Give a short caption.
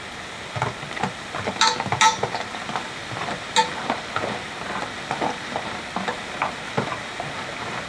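Thin potato sticks deep-frying in hot oil: a steady sizzle of bubbling oil.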